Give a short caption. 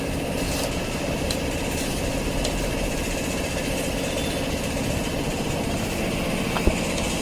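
Steady mechanical drone of a running motor or engine, even in level throughout.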